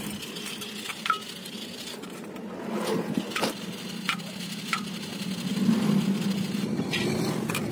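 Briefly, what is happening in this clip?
Raw peanuts and small seeds rattling and clinking against a stainless steel plate and a wire spider skimmer as they are stirred and sifted by hand, with scattered sharp clicks throughout.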